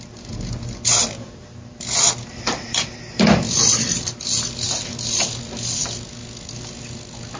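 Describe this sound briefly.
Micro servo motors in a 3D-printed robot hand whirring in repeated short bursts as the fingers curl and tilt.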